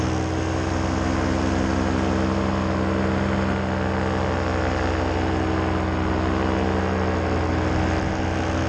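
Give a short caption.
Paramotor engine and propeller running steadily at cruise power in flight.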